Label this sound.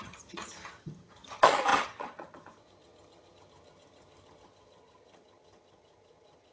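sewing machine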